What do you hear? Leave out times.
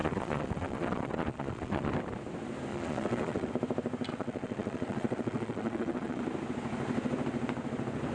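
Helicopter hovering low overhead while lowering a log load, its rotor beating rapidly and steadily, with rotor wash blowing across the microphone.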